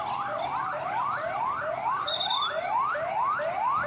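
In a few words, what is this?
police siren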